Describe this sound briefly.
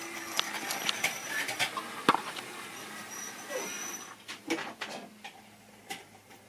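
Model railway train running on sectional track.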